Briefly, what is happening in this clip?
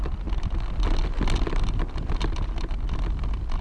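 Wind rumbling on the microphone over a constant clatter of small knocks and rattles, as a bicycle is ridden over a rough, potholed trail.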